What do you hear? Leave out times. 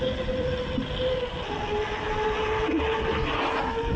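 Wind buffeting the microphone and tyre rumble on asphalt as a mountain bike rolls along, with a steady humming tone over the rumble.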